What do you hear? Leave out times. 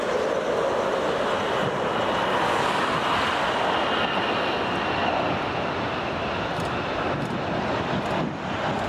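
Boeing 787 jet engines at takeoff thrust.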